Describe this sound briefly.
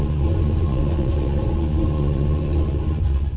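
6.0 L LS V8 running rich but now firing on all eight cylinders after three dead fuel injectors were replaced.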